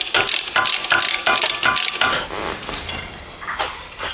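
Quick metallic clicking and clinking of a socket wrench working a 10 mm nut on the gearbox's gear linkage, dense for about two seconds, then thinning out and fading.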